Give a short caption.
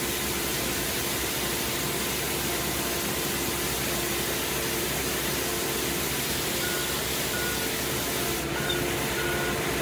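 Compact street sweeper running, its engine droning steadily while the spinning side brush sweeps the paving.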